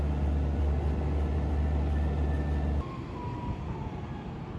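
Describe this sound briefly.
Diesel engines of farm loaders at work.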